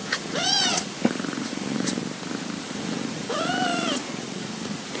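Five-day-old kitten mewing twice, faint high-pitched calls that rise and then fall. Soft purring continues underneath.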